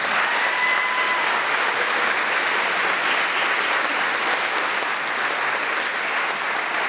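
Audience applauding steadily at the close of a speech, a dense even clapping that starts abruptly.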